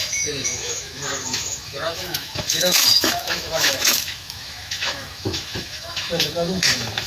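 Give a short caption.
Indistinct voices talking, broken by several sharp clicks or knocks.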